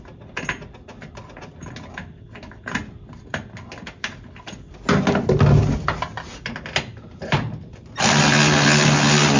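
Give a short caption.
Cordless ratchet running in three short bursts, driving a bolt on the accelerator pedal assembly, with clicks and clanks of tools and metal between the runs.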